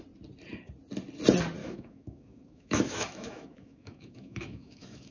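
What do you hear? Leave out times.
Chef's knife cutting through celery stalks and striking a plastic cutting board.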